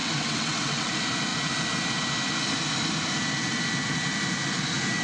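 Homemade oil-burning barrel forge, its burner fed by an electric air-mattress blower, running with a steady rushing roar of forced-air flame and a faint steady high whine. The waste-oil drip has just been turned on and the fire is taking hold, starting to sound like a jet engine.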